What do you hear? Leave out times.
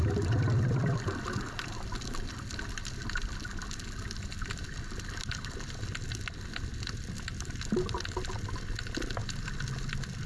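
Water moving around an underwater camera.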